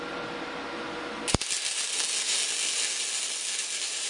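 MIG welding arc crackling and hissing steadily on steel plate, starting with a sharp click about one and a half seconds in; before that, only a low steady hum.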